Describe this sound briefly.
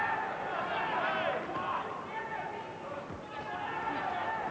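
Boxing crowd shouting and calling out to the fighters, many voices overlapping, with occasional dull thuds from the ring.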